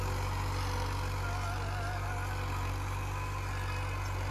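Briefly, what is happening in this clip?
Farm tractor's diesel engine running steadily at an even pace while it pulls a tillage implement through the soil, a constant low hum.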